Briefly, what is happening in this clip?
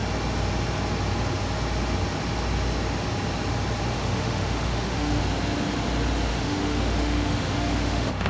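Steady low machinery hum in a commercial kitchen.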